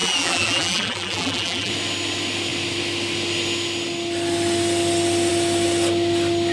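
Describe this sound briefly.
A workshop motor running steadily, a constant hum over a broad hiss.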